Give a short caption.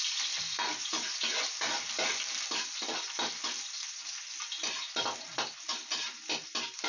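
Chopped garlic sizzling in hot oil in a metal wok.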